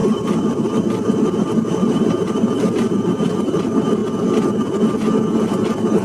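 Cabin noise inside a Bombardier CRJ1000 rolling along the runway: a steady low rumble from the wheels and airframe with the thin, constant whine of its rear-mounted General Electric CF34 turbofans.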